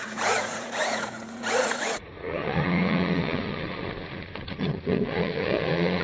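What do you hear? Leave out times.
Traxxas UDR RC truck's brushless electric motor and drivetrain whining as the throttle is worked, the pitch rising and falling again and again, with tyres scrabbling on loose dirt.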